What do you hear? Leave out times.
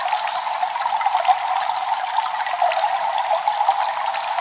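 Running water trickling and splashing steadily into water.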